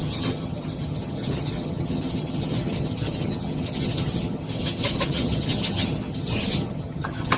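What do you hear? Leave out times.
Seasoning shaken from a plastic spice shaker onto cow skin in a pot.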